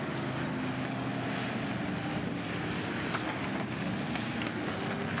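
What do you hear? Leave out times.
Several V8 dirt-track stock cars racing as a pack, their engines running loud and steady, with the pitch rising and falling as the cars accelerate down the straights and lift for the turns.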